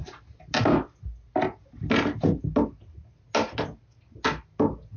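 A run of about fifteen sharp knocks and taps at an uneven pace, some loud and some faint, with the loudest about a half and two seconds in.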